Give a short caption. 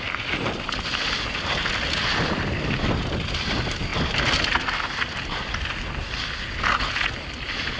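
Wind buffeting a GoPro's helmet-mounted microphone as a Giant Reign 27.5 mountain bike rolls fast down a loose hardpack dirt trail, with the hiss and crunch of MSC Gripper tyres on loose dirt and frequent knocks and rattles of the bike over bumps.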